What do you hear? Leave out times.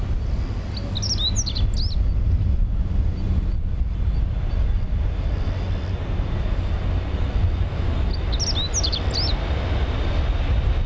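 Boeing 737-400 jet's CFM56-3 turbofan engines at takeoff power: a steady rumble with a high fan whine that rises slightly in pitch.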